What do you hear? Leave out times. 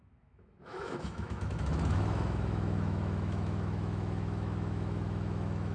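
Cub Cadet LT1045 lawn tractor engine being started: two sharp clicks, a brief crank.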